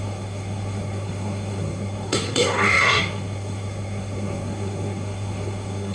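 A metal spoon clinks twice against a glass bowl, followed by a short scrape as whipped cream is wiped off it with a spatula. Another single clink comes near the end, over a low steady hum.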